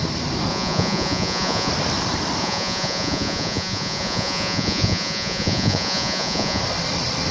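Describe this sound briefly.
JetBlue Airbus A321 jet engines running at low power, heard from behind the aircraft as a steady rumble and hiss.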